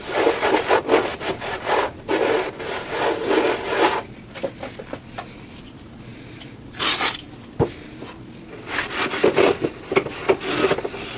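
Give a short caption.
Hand-wiping an old metal toolbox, rubbing over its painted surface in repeated quick strokes, with short pauses.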